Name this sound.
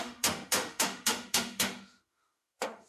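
hammer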